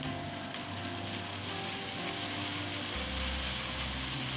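Ground spice paste sizzling in hot oil in a wok while a silicone spatula stirs and scrapes it, with two light clicks of the spatula against the pan in the first second. The hiss grows a little louder as the stirring goes on, and a low hum comes in about three seconds in.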